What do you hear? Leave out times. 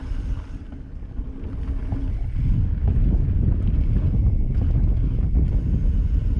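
Wind buffeting an action camera's microphone on a fast mountain-bike descent, over the rumble of the Cannondale F-Si's tyres on a dirt trail and the rattle of the bike.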